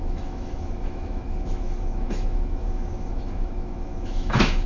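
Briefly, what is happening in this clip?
Inside a JR 115-series electric multiple unit car standing at a station: the car's onboard equipment hums steadily.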